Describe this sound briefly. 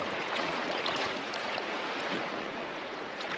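Sea water splashing and sloshing right at the waterline as a person swims, a steady wash of many small splashes.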